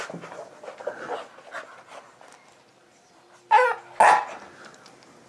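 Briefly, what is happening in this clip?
Staffordshire Bull Terrier panting hard, worked up, with bursts of noise from its movement.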